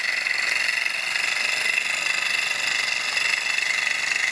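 Small gamma-type walking-beam Stirling engine running fast with a steady rapid rattle as it vibrates badly against the tile floor, shaking itself across the floor; the owner puts it down to a flame that is too big and a flywheel that seems out of balance.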